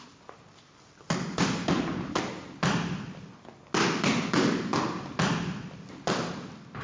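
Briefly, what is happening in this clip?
Punches landing on a heavy punching bag in quick combinations of three to five blows with short pauses between, each run echoing in a large room.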